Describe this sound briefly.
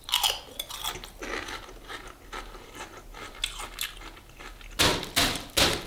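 Crisp potato chips being crunched while chewed: a few sharp crunches early on.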